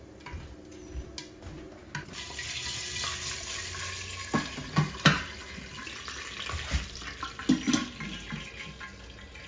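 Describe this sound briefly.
Oil sizzling in a hot Instant Pot insert under a glass bowl, with scattered sharp pops from the kernels.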